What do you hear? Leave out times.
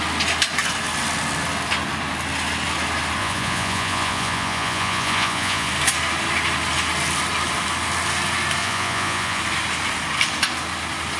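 Deutz-Fahr tractor engine running steadily under load while driving a front and rear mower combination through grass, with a constant low hum. A few short sharp cracks come through now and then.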